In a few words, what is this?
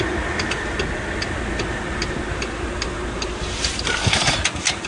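car indicator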